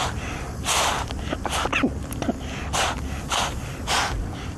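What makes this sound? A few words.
breath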